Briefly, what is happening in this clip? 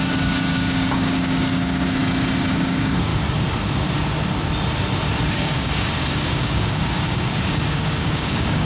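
Ital Press panel press line running: a steady machine drone.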